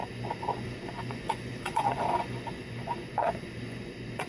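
Light clicks and taps of stainless steel spice tins and their lids being handled and twisted, with a few sharper knocks spread through.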